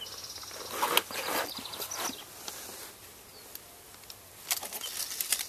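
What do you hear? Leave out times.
Handling noise as a hand and camera brush and scrape against granite rocks while reaching for a snake.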